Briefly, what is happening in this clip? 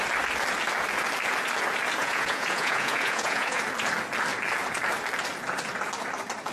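Theatre audience applauding.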